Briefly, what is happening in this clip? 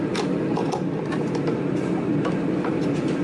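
Hard plastic popsicle mold and its stick lids clicking, knocking and scraping against the freezer-door shelf as it is handled and set down, a string of short irregular knocks over a steady low hum.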